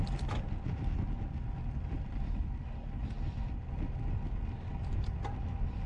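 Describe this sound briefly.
Steady low rumble of wind and road vibration on a bicycle-mounted action camera's microphone as a road bike climbs on rough asphalt, with a faint steady hum and a few short clicks.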